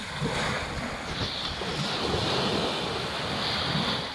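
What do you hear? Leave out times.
Small Black Sea waves breaking and washing up a pebble beach.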